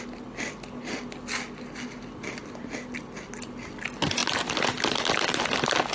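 Chewing a crunchy nacho cheese corn puff (Old Dutch Crunchys), with soft crunches about twice a second. About four seconds in, a plastic snack bag crinkles loudly as a hand reaches into it.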